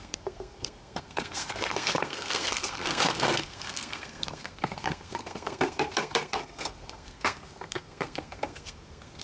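Plastic packaging crinkling and rustling as a toy box is opened and its bagged parts are taken out, with scattered clicks and taps. It is busiest about one and a half to three and a half seconds in.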